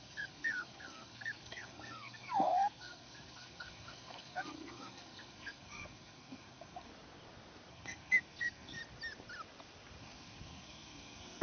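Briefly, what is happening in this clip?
Six-week-old bichon-poodle puppies whimpering and yipping.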